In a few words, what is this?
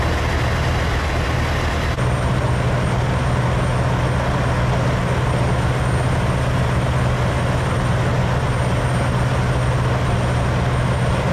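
truck engine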